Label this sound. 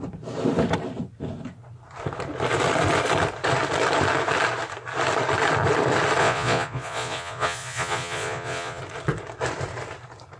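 foil balloon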